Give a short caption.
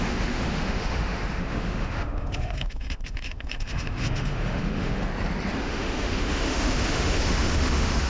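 Airflow rushing over the onboard camera's microphone on a gliding RC sailplane, a loud wind roar with no motor.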